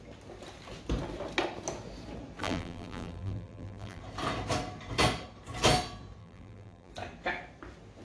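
Kitchen utensils clattering and a kitchen drawer knocking while utensils are rummaged through: a string of separate knocks and rattles, loudest about five to six seconds in.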